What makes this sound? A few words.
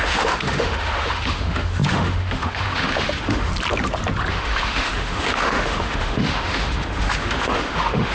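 canoe paddle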